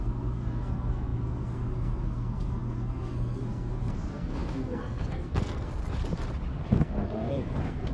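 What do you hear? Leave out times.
Fast-food restaurant counter ambience.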